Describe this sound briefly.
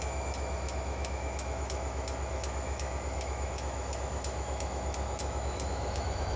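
Canadian Pacific diesel freight train heard off-screen.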